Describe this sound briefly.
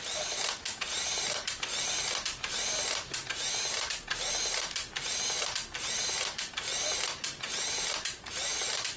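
Pleomax 30DLX point-and-shoot 35 mm film camera firing frame after frame: a shutter click.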